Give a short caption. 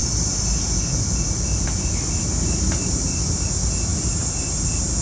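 Outdoor insect chorus: a steady high-pitched hiss.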